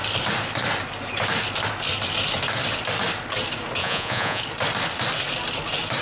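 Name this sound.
salt spreader cart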